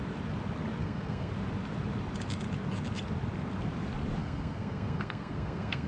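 Campfire crackling now and then over a steady low rush, with a quick run of small sharp clicks about two and a half seconds in.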